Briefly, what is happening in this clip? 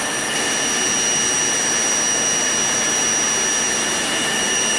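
CNC router spindle running at high speed while machining the edge of an MDF panel: a loud, steady high whine over an even rushing noise.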